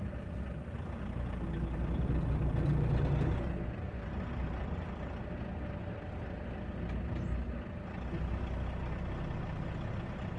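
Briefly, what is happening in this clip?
Volvo FH16 timber truck's 16-litre straight-six diesel running steadily while it drives and manoeuvres.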